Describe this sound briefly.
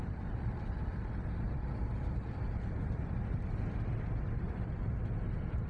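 Steady road noise of a car driving, heard from inside the cabin.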